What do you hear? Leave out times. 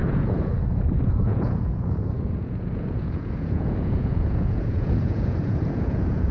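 Airflow buffeting the microphone of a camera on a paraglider pilot in flight: a steady low rush of wind noise.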